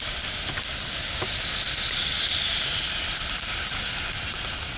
equipment used: Olympus LS-10 w/ contact mic and aluminum foil
A recording of a wet snow falling on a second storey balcony.